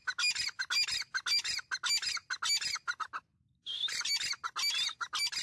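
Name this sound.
grey francolin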